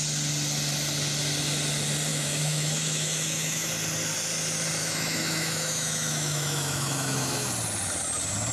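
Turbocharged diesel engine of a super farm pulling tractor running flat out under load, with a high turbo whine over it. Near the end, the engine note and the whine both fall in pitch as it comes off the throttle.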